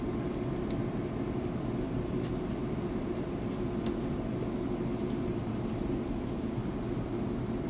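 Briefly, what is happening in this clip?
Steady cabin noise of an Airbus A330-200 airliner in flight, heard inside the cabin: a deep, even rush of jet engines and airflow.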